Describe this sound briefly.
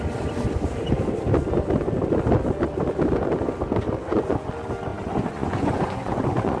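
Maruti Gypsy safari jeep driving, its engine running, with wind buffeting the microphone.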